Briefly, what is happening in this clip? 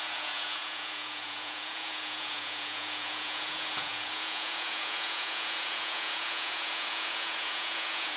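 Milwaukee 6230 deep-cut portable band saw, mounted upright in a stand.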